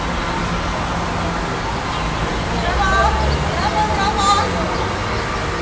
stairs to the riverfront from Koroška cesta, Maribor, Slovenia - local ambiance with cafe and bridge
from this vantage point overlooking the river, sounds from the local housing estate, the café within it, and traffic from the bridge over the river in the distance were all audible
16 June 2012, ~14:00